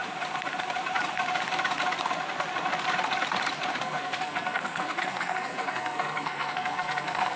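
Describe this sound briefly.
A 7¼-inch gauge miniature steam locomotive on the move: steam hissing, with a rapid stream of clicks and a steady ringing tone throughout.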